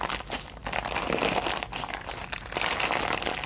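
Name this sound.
slime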